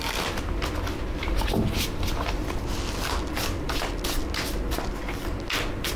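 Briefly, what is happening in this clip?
A tarot deck shuffled by hand.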